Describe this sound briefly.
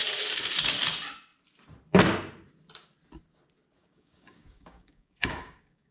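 Angle grinder with a cut-off wheel cutting through an old steel saw blade.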